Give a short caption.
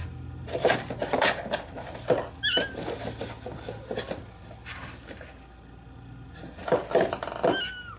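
A young kitten mewing.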